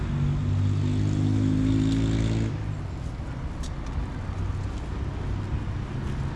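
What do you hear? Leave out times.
A motor vehicle engine running close by, over a steady low traffic rumble.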